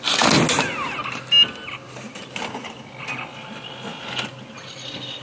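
Fuji Carbon X computed-radiography reader taking in an X-ray imaging-plate cassette: a clatter as the cassette is pushed into the slot, a short beep about one and a half seconds in, then the quieter whir of the feed mechanism drawing the cassette in to read the image.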